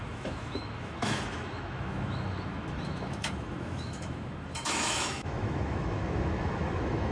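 Street ambience: a steady low rumble of traffic with a few short high chirps, scattered clicks, and a brief loud rush of noise a little past halfway.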